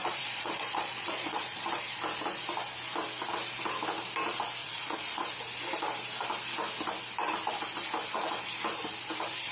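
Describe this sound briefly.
Onion-tomato masala frying in a metal pot on a gas burner, sizzling steadily while a metal spoon stirs and scrapes against the pot in quick repeated strokes.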